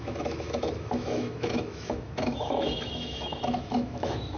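Large tailoring scissors snipping through a stiff paper pattern along a curved armhole line: a quick, irregular run of crisp cuts with paper rustling.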